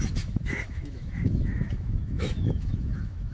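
Several street dogs making short yelps and barks, over a steady low rumble.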